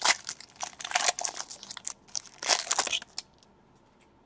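Foil trading-card pack wrapper being torn open and crumpled by hand: a quick run of crinkling, crackling rustles that stops about three seconds in.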